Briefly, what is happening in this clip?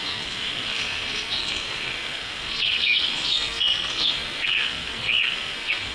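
Small songbirds singing.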